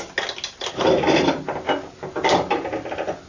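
Irregular metallic clicks and rattles, with a busier stretch of scraping and clatter about half a second in, as a metal mounting bar is worked loose by hand from between the cell modules of a Nissan LEAF battery pack.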